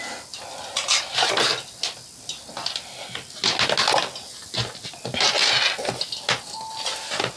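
Insulated test wires rustling and scraping as they are handled and laid out, in short irregular bursts with a few light clicks.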